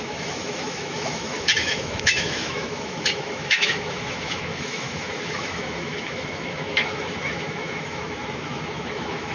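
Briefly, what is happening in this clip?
A large iron kadai of chicken curry cooking over a gas burner, making a steady rushing, bubbling noise. A few sharp knocks and scrapes from the long ladle on the pan come as it is stirred.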